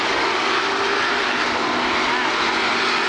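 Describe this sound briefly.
Several dirt-track race cars running at speed in a pack, their engines blending into a loud, steady drone.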